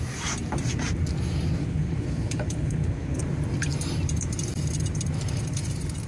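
Pizza dough frying in hot oil in a small frying pan: a few scattered pops at first, thickening into a rapid crackling and spitting in the second half, over a steady low rumble.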